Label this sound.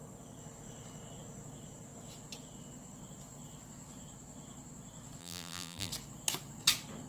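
ruler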